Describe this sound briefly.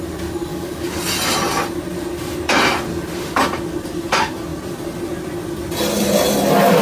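Roadside food-stall background.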